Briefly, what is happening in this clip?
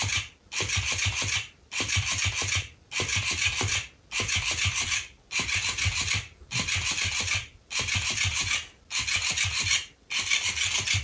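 Electric flopping fish toy wriggling on a blanket.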